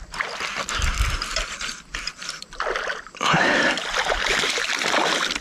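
Water splashing at the pond surface as a largemouth bass swipes at the lure and thrashes on the line, with the sharpest, loudest splash about three and a half seconds in.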